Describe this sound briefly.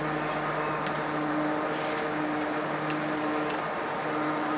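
Babbacombe Cliff Railway funicular car coming down its track, with a steady mechanical hum from the running car and its haul cable, and a few light clicks.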